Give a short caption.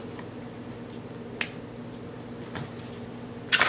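Metal zipper pulls and a cable lock's shackle clicking and rattling as the lock's flexible cable is threaded through the pulls of a backpack.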